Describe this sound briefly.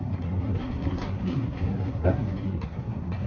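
Inside a MAZ-215 articulated city bus on the move: the engine runs steadily under the drone of the rolling bus, and the body rattles.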